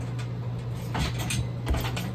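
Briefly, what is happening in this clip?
Kicks and foot stomps thudding during heavy-bag training: about seven sharp impacts.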